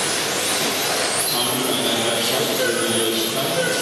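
Electric RC touring cars with 13.5-turn brushless motors racing round the track: high motor whines that rise and fall in pitch as the cars speed up and slow, over a steady hiss.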